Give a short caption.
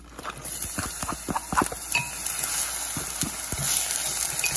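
Chopped shallots, garlic and red chili frying in hot oil in a clay pot, sizzling steadily, while wooden chopsticks stir them. Several sharp clicks of the chopsticks against the pot are heard.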